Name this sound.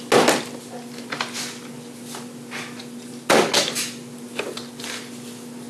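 water bottle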